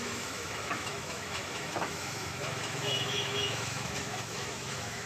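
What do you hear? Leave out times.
Gas welding torch hissing steadily as its flame works along the seam of a galvanized steel bucket band.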